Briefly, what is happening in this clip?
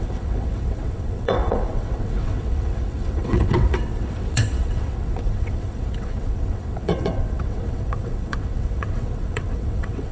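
A glass mixing bowl and other kitchenware being handled and set down on a stone counter.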